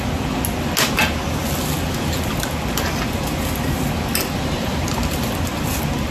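Hard Jonah crab claw shells cracking as they are bitten and pried apart by hand: a few short sharp cracks, a pair about a second in and a louder pair near the end, over a steady low hum.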